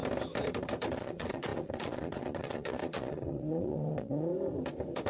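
Car exhaust revved hard at a standstill: a rapid crackle of pops and bangs for about three seconds, then revs rising and falling with a few single bangs.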